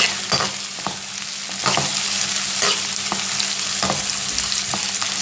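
Sliced onions sizzling steadily in hot oil in a metal pan while a slotted metal spatula stirs them, scraping and clinking against the pan several times.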